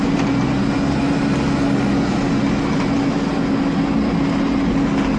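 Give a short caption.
A Dennis Dart SLF bus's engine cooling fan whines steadily over the engine and road noise, heard from inside the bus.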